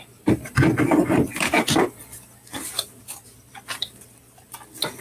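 Stacks of trading cards being picked up and moved across a tabletop: a flurry of taps, clicks and rustles from the card edges for a second or two, then a few scattered light ticks.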